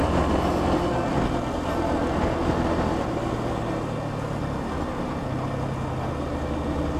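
A Yamaha XSR155's single-cylinder engine running steadily while the motorcycle is ridden, with road noise.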